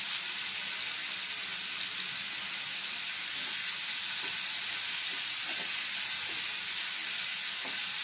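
Vegetables (brinjal, tomato and drumstick pods) sizzling steadily in hot oil in a non-stick wok, stirred with a wooden spatula that scrapes the pan now and then in the second half.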